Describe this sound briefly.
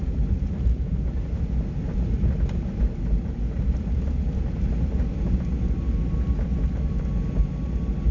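Cabin noise of a Boeing 737-800 rolling on the ground after landing: a steady low rumble of its CFM56 engines and wheels.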